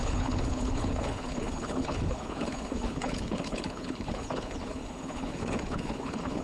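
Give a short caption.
Mountain bike descending a rocky dirt track: a steady rumble and rush of tyres on dirt and gravel, with frequent rattling knocks as the bike goes over bumps.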